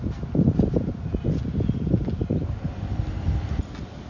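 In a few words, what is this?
wind noise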